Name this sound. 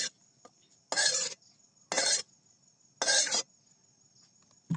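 spatula scraping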